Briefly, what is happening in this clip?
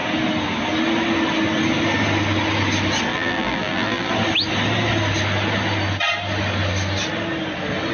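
Heavy diesel trucks running on the road: a steady engine drone and whine, with a deep rumble that swells and fades several times and a few sharp knocks.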